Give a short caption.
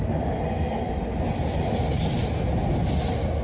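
JR Kyushu electric trains running past at a station: a steady rumble of wheels and running gear on the rails.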